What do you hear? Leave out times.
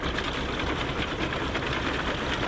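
Bolinder-Munktell BM-Victor tractor engine running steadily under load while pulling a reaper, mixed with the reaper's fast, even clatter of cutter bar and rake mechanism.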